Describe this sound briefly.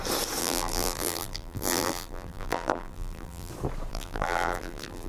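Close-miked eating sounds: a person chewing with wet mouth clicks and loudly slurping spicy ramen broth.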